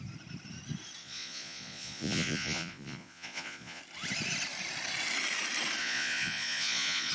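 Venom VMX 450 RC dirt bike's brushless electric motor whining as it drives over grass, the high whine wavering up and down with the throttle and getting louder from about halfway through. Low irregular rustling runs underneath.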